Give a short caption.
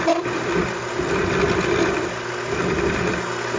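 Vevor mini metal lathe running, its cutting tool turning a steel bar down to a cone point.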